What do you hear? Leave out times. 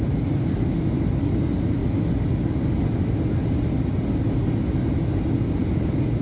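Airliner cabin noise: a steady low rumble of engines and airflow, heard from inside the plane.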